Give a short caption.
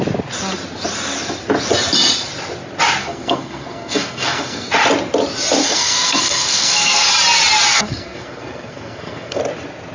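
Metal clinks, taps and scraping as a cast-iron engine flywheel and its hub collar are worked onto the crankshaft and the flywheel nut is tightened with a pipe wrench.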